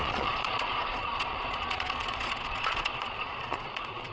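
Scattered sharp clicks and knocks, about a dozen at irregular spacing, over steady in-car road noise: crash debris striking the car's body and windshield and crunching under its tyres after a truck hits a sedan just ahead.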